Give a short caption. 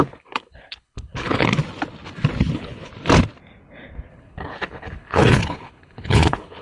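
Corrugated cardboard box being torn apart.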